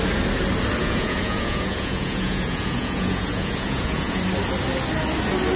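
Steady background hiss of street ambience with a faint low hum, and one small tap near the end.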